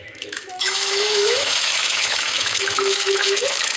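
Egg-soaked bread sizzling and crackling on the hot nonstick plate of an electric sandwich maker. The sizzle starts suddenly about a second in, as the slice is laid down, and keeps going.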